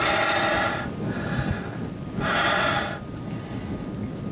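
A man breathing heavily: two long, breathy exhalations about two seconds apart, with a third beginning at the very end.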